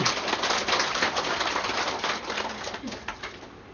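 Audience laughing and clapping after a joke, the dense patter of claps fading away over about three and a half seconds.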